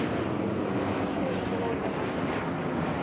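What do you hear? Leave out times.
Twin PowerJet SaM146 turbofan engines of a Sukhoi Superjet 100 at takeoff thrust.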